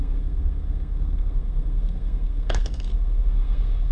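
Steady low hum of room background noise, with a short cluster of sharp clicks about two and a half seconds in.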